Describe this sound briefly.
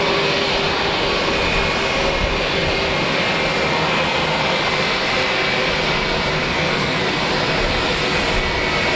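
Airbus A321's twin jet engines running at low power as it taxis: a steady whining hum with a held tone.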